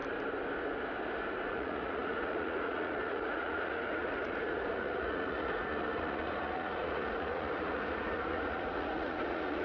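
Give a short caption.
The four D-18T turbofan engines of an Antonov An-124-100 Ruslan run at high power as it starts its takeoff. The sound is a loud, steady engine roar with a droning whine over it.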